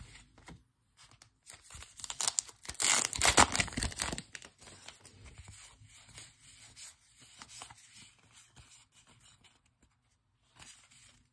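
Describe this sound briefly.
Topps Allen & Ginter baseball card pack wrappers torn open, heard as three loud tearing, crinkling bursts.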